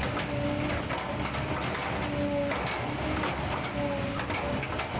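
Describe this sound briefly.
Large hydraulic excavator's diesel engine running under load, with a hydraulic whine that dips and rises as the boom works. Its bucket chops and crushes an oil palm trunk, giving repeated cracks and knocks of splitting fibrous wood.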